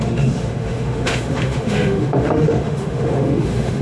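Lull between songs in a small bar: a low murmur of room noise and voices, with a few light clicks and knocks, the sharpest a little over a second in.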